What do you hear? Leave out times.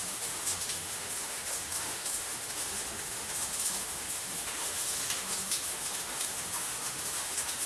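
Steady rain with scattered close drop impacts ticking through it.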